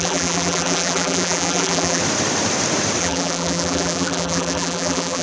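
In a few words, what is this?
floodwater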